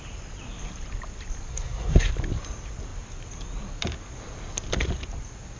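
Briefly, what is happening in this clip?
A fishing kayak being handled and paddled on calm water: a few short knocks against the plastic hull and paddle.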